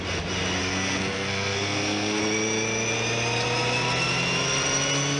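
Race pickup truck's engine heard from inside the cabin, accelerating hard on track. After a brief lift, it comes back on about half a second in, and its pitch then climbs steadily as it pulls through the gear.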